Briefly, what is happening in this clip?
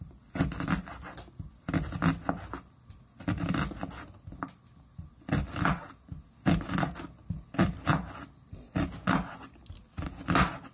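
Knife slicing a peeled onion on a bamboo cutting board.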